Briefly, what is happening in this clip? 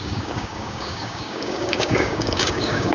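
Street ambience heard while walking: footsteps on the pavement, faint voices and a few short bird chirps.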